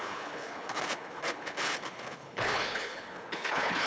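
A glass-panelled back door being opened and shut: low background noise, then a sudden knock about two and a half seconds in and a louder bang near the end.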